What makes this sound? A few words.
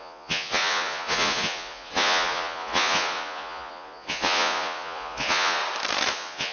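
firework cake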